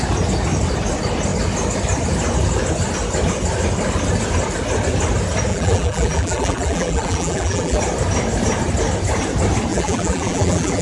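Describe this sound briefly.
Shiva DR II rapier looms weaving together: a steady, loud mechanical clatter of rapid, even beats that never pauses.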